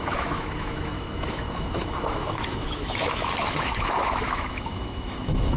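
Water splashing beside a boat as a hooked fish is fought on a bent rod, loudest about three and a half seconds in. Near the end a low rumble starts abruptly.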